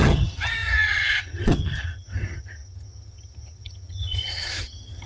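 A crow cawing once, then a single loud, sharp bang about two seconds in, and a fainter high bird call near the end.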